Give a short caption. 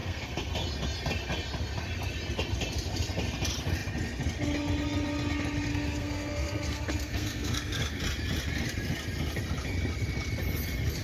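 LHB passenger coaches of an express train passing close by at speed: a loud, steady rumble of wheels on the rails with rapid clattering over the rail joints.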